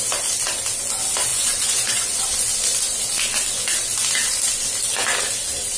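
Chopped red onion sizzling in hot oil in a frying pan, with scattered clicks of a spoon against the pan.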